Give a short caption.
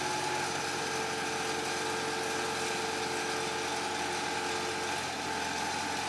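Diesel engine of a flight-line crane running steadily. Its pitch shifts slightly a few times as its speed changes while it lifts a load.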